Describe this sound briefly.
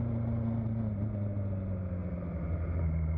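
Motorcycle engine running, heard from on board the bike. Its note holds steady.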